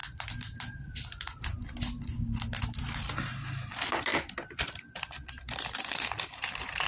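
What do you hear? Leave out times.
A LEGO minifigure blind bag crinkling and tearing as it is opened, with sharp clicks of small plastic pieces being handled.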